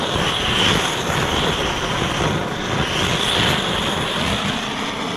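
Handheld gas torch burning with a steady roar while singeing the feathers off a plucked goose. The torch has no piezo igniter and is lit with a lighter.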